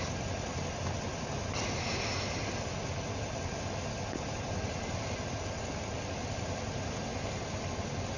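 Steady low hum of an idling vehicle engine under a constant background hiss, with a single sharp click about four seconds in.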